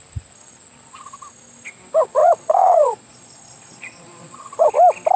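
Spotted dove cooing in two phrases a little over two seconds apart. Each phrase has two short rising-and-falling coos and then a longer, falling coo.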